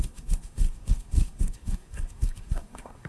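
Soft noises made by hand close to one side of the microphone as an ASMR trigger: a rapid, irregular run of small clicks and scratches lasting about three seconds.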